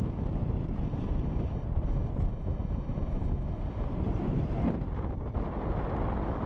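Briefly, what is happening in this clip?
Airflow of paraglider flight rushing over the camera's microphone: a loud, steady, low wind buffeting.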